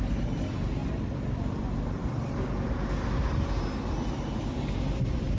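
Road traffic in a city street, a steady low rumble of passing cars and buses, a little louder near the end.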